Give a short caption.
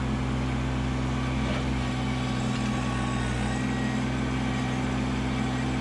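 Kubota LX2610 compact tractor's three-cylinder diesel engine running steadily while the front-loader root rake grapple works a pile of brush and soil.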